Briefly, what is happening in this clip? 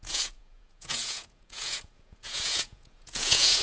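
A lump of pineapple charcoal rubbed back and forth on smooth 220 g/m² paper, a dry scratchy rasp at each stroke.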